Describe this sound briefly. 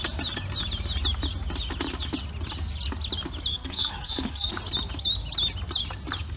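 A bowlful of young ducklings peeping.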